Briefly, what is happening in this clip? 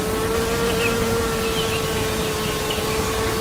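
Bee-fly hovering at lungwort flowers while it sips nectar, its wings giving a faint, steady buzzing hum.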